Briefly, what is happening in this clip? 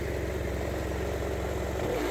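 BMW F 800 GS's parallel-twin engine idling steadily through its stock exhaust.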